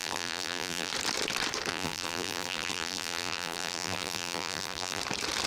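Thin plastic bag crinkling and crackling as fingers pick and pull at it, trying to open it, in a dense run of small crackles with a sharper crack about three seconds in.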